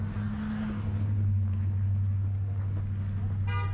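A motor vehicle's engine running with a steady low hum, and a single very short car horn toot near the end.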